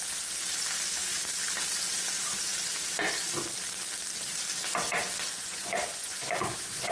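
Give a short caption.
Chopped onion, garlic and tomato sautéing in oil in a nonstick pan.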